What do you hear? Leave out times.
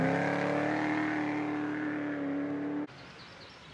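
Plymouth Valiant rally car's engine revving hard as the car approaches and passes at speed, its pitch rising and stepping between gears.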